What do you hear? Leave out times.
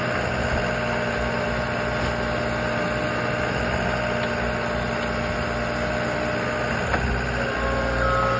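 A loader's diesel engine running steadily, driving a Flip Screen S-45 rotary screening bucket that turns and sifts dry soil through its mesh drum, with a thin steady whine over the engine.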